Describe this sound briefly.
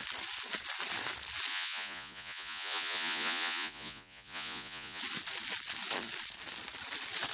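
A deflated foil balloon being crumpled and squeezed in the hands.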